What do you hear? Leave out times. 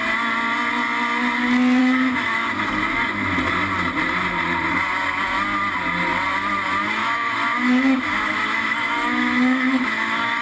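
Peugeot 306 Maxi Kit-Car's naturally aspirated 2.0-litre four-cylinder racing engine with individual throttle bodies, heard from inside the cabin, revving hard again and again: its pitch climbs high and drops back at each gear change, with louder peaks several times.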